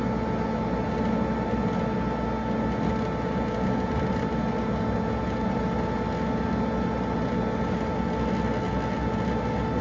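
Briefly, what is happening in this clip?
Laser cutter running as it cuts a wooden sheet: a steady mechanical drone with a steady whine over it.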